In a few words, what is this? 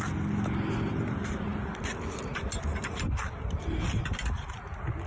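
gate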